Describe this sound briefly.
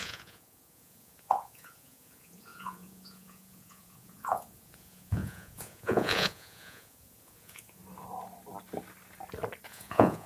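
Handling noise close to the microphone: scattered knocks, taps and rustles.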